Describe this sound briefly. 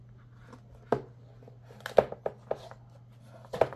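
Hands handling a cardboard box and lifting out a tablet in its paper wrap: scattered light knocks, taps and rustles.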